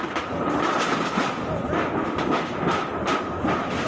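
Repeated knocks and clatter of wooden boards and scrap being loaded onto a dump truck, over a steady high hum and background voices.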